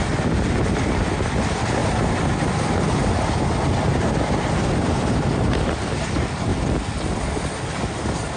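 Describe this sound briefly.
Passenger train running at speed, heard from an open coach window: a steady rumble of wheels on the rails with wind rushing past the microphone.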